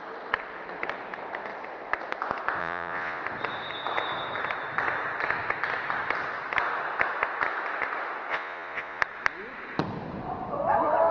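Volleyball play in a sports hall: a hubbub of players' and spectators' voices with many sharp slaps and knocks of the ball and hands, and one loud shout near the end.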